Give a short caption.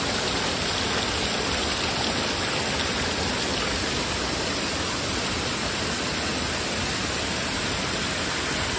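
Waterfall: the steady rush of falling water, even and unbroken throughout.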